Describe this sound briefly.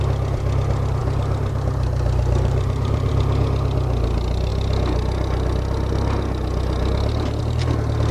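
Case 310 crawler dozer's gasoline engine running steadily with the choke partly on, shortly after a cold start.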